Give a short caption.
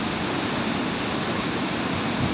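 Steady rush of water pouring through a river dam's opened sluice gates during a pladu flush, an even noise with no distinct events.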